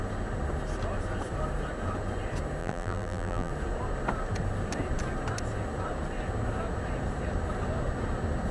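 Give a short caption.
Steady road and engine noise of a moving car, heard from inside the cabin.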